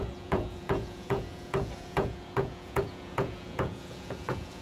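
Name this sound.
chisel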